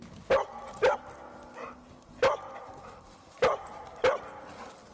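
Labrador retriever barking: six loud, short single barks, spaced irregularly from about half a second to over a second apart.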